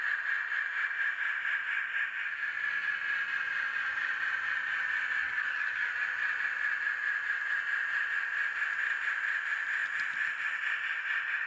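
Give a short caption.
The onboard sound decoder of an Athearn N scale 4-6-6-4 Challenger steam locomotive plays steady, hissing steam running sounds through the model's tiny speaker, which leaves the sound thin and mid-pitched.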